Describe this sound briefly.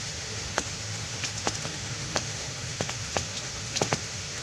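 Rain.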